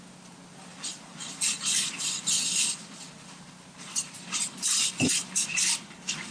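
Off-screen clattering and rattling: two spells of quick, sharp clicks with a single dull thump about four and a half seconds in, as objects are handled and moved around.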